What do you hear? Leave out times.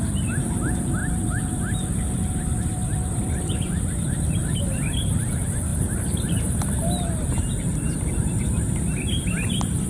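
Outdoor wildlife ambience: a steady high-pitched insect drone with many short, rapidly repeated chirping calls, over a low rumble of wind or handling noise.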